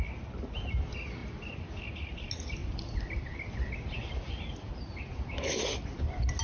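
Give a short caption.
Eating sounds: a fork clinking and scraping in a ceramic bowl of pasta and low chewing thumps, with small birds chirping in the background.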